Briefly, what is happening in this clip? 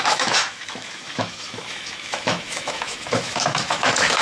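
A dog working a plastic treat puzzle.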